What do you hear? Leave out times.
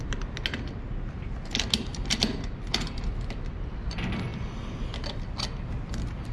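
Stainless steel vacuum fittings being handled: irregular light metallic clicks and rattles as a corrugated bellows hose end, seal and clamp are fitted onto a KF25 port, over a steady low hum.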